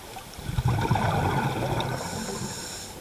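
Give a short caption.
A scuba diver's regulator underwater.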